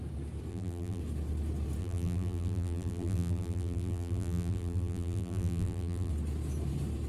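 Tractor-drawn square baler at work: a loud, steady low engine hum with a soft regular pulse about once a second from the baling machinery.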